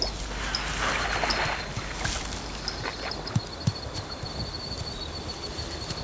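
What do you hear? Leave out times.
Hippo cropping grass.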